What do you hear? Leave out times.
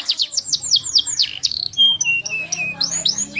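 Domestic canary singing: long runs of fast trills, each a rapid string of repeated high notes, switching from one trill to the next with short breaks.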